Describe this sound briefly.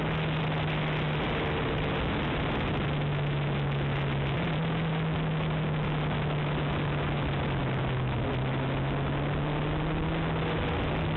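A motorcycle engine running under a loud, dense rush of noise, its note shifting up and down in pitch several times as the revs change.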